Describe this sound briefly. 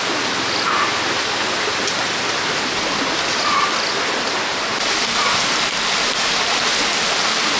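Steady rush of running water.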